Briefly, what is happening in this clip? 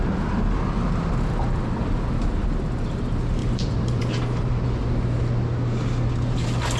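A motor vehicle's engine runs with a steady low hum over continuous street noise.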